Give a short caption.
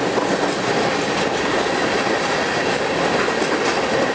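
Empty coal hopper cars of a Union Pacific freight train rolling past, a steady rumble of steel wheels on rail with clatter over the rail joints.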